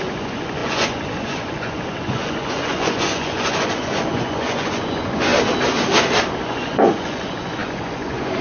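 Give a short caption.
Wide flat bristle brush scrubbing paint onto a stretched canvas: scratchy rubbing strokes in several short runs with pauses between.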